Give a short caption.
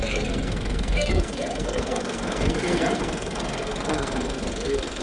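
Steady low rumble of a moving pickup truck, heard from its open bed with wind and road noise heavy on the microphone.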